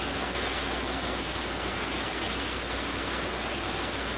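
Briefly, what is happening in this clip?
Borewell drilling rig's engine and ELGI air compressor running loud and steady.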